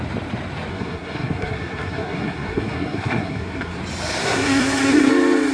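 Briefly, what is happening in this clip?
Case steam traction engine running with a mechanical rumble and clatter.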